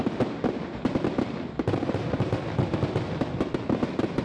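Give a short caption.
Aerial fireworks going off in a rapid, continuous barrage.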